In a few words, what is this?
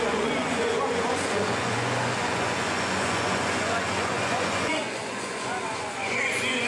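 tractor engine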